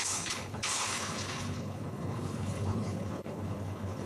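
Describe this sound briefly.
Carrom break shot.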